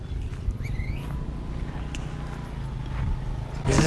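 Steady low rumble of wind and handling noise on a hand-held action camera carried while walking, with a few small clicks and a faint short rising chirp about a second in.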